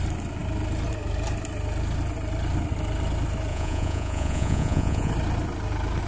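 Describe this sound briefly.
Massey Ferguson 9500 tractor's diesel engine running steadily under load as it pulls a mouldboard plough through hard, dry soil.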